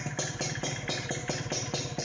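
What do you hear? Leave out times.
Modenas Dinamik 120 motorcycle engine idling through an RRM (Rudi Racing Muffler) aftermarket racing exhaust, a steady, even run of quick exhaust pulses.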